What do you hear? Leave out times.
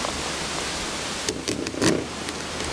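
A steady rushing hiss.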